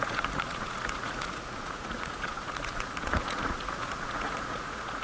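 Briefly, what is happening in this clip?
Rain and wet-road noise muffled by a waterproof camera case on a moving bicycle. A few sharp knocks come first.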